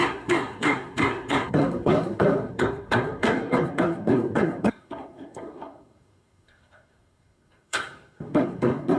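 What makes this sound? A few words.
hammer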